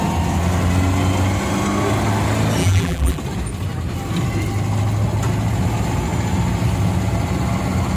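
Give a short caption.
Angkot minibus engine heard from inside the cabin while driving.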